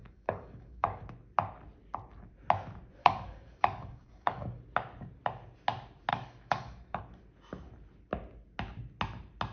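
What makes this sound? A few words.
kitchen utensil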